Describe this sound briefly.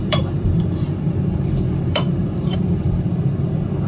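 A kitchen knife cutting through a soft roll of potato dough and tapping on a hard chopping board.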